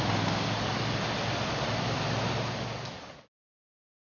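A car engine runs with a steady low hum amid street noise, then fades out quickly about three and a half seconds in.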